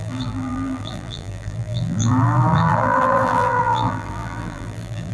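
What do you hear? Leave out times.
Cattle mooing.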